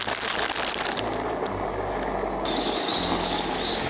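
A plastic salad bag crinkling and leaves rustling as greens are shaken out onto a plate, loudest in the first second. From a little past halfway, small birds chirp repeatedly.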